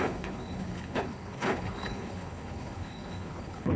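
A vehicle's engine idling with a low steady hum, with three short knocks or clanks.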